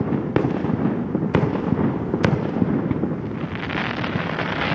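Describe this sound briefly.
Aerial fireworks display.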